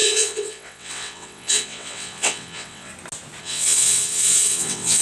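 A steel ladle clinks against metal cookware with a short ring, followed by a couple of lighter clicks. About four seconds in, a steady high hiss builds and holds.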